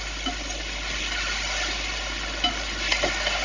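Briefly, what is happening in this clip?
Carrots and meat sizzling steadily in a cast-iron kazan over high heat while a metal spatula stirs them, with a few sharp clicks of metal on the pot.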